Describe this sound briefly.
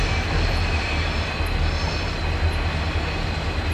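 Diesel-electric locomotives of a Pacific National XR, X and G class light-engine consist running at low speed, a steady low rumble.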